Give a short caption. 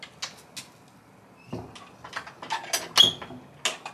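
Scattered light clicks and knocks as things are stowed in a garden shed and its wooden door is closed.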